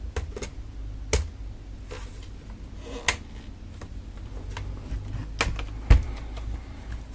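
A few light plastic clicks and taps as a plastic pry tool works the ribbon-cable connectors free between a laptop's keyboard panel and motherboard. The loudest is a sharper knock about five and a half seconds in.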